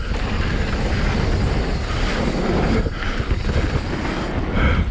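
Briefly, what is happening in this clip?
Wind buffeting a chest-mounted action camera's microphone at riding speed, over the steady rumble of mountain bike tyres rolling on a packed-dirt trail, with brief knocks as the bike hits bumps.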